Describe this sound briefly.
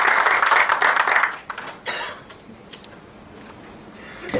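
Audience applauding.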